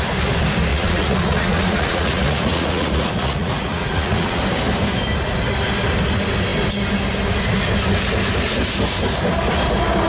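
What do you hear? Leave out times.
A freight train of refrigerated boxcars rolling past close by, its steel wheels rumbling and clicking over the rail joints in a steady loud din.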